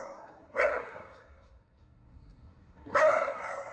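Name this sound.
dog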